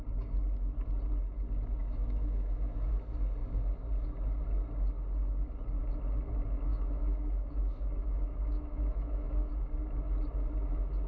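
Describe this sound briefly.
Heavy, steady wind rumble on the microphone of a camera mounted on an electric bike moving at speed.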